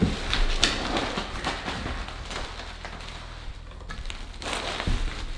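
Packing materials rustling and crackling in a cardboard box, plastic bubble wrap and foam packing peanuts, as a bubble-wrapped bundle is lifted out. The rustling comes in irregular bursts.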